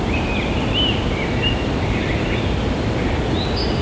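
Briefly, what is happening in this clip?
Several songbirds singing in a spring birch wood.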